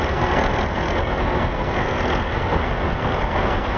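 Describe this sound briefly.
Go-kart's small single-cylinder engine running steadily under way, its pitch shifting up and down a few times as the throttle changes.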